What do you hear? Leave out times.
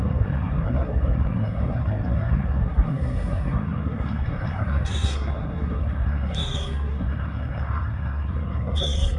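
Steady low rumble of outdoor waterside ambience.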